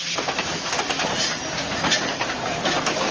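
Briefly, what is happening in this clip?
Sri Lanka Railways Class S12 diesel multiple unit pulling into a station close by.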